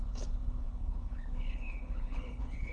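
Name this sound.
birds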